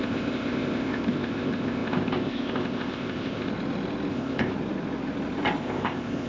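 Excavator's diesel engine running steadily at idle while it works a rock pile, with a few sharp knocks of rock scattered through.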